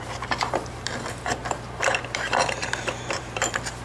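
Metal tongs clicking and scraping against hard steamed quahog shells in a bowl as the clams are worked out, heard as a series of short, irregular clinks and knocks.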